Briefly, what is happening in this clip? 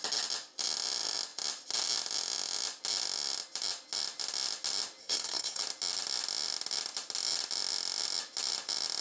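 Electric arc welding: tack welds being laid on the repaired exhaust pipe of a Polaris Sportsman XP 1000, a crackling hiss in bursts.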